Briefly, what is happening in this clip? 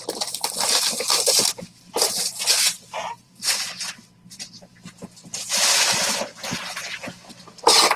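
Crinkling and tearing as trading-card boxes are unwrapped and opened and foil card packs are ripped open.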